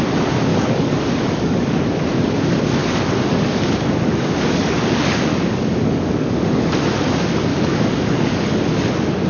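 Ocean surf washing ashore, a steady rush of waves with a brighter, hissier wave breaking about halfway through.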